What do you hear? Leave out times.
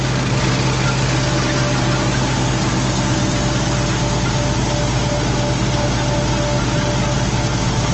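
Massey Ferguson 240 tractor's three-cylinder diesel running at a steady speed, driving a belt-powered stone flour mill and its shaking grain-cleaning sieve. The result is a constant, loud mechanical drone under a dense machinery noise.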